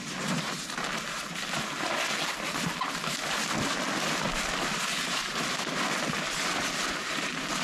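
Rustling with scattered light clicks and knocks from camping gear being handled, with one sharper click about three seconds in.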